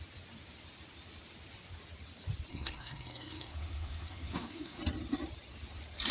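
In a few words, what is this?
insect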